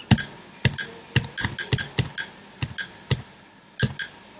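A quick, uneven run of sharp computer input clicks, about three a second, each one stepping a menu selection down a list.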